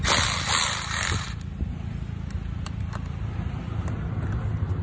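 Cordless electric ratchet whirring for about a second and a half as it loosens a car battery's terminal nut to disconnect the battery, followed by a few faint clicks, over a steady low rumble.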